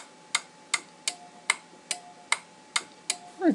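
Small 12 V relay clicking steadily, about two and a half clicks a second, as its armature pulls in and drops out in a capacitor-timed relay oscillator, switching the LEDs back and forth.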